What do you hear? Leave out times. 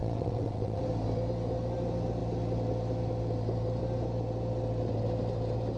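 Crawler dozer's diesel engine running steadily while working, heard from the operator's seat, with a steady whine above its low drone.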